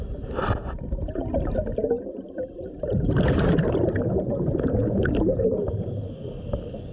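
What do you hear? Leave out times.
Scuba diver breathing underwater through a regulator.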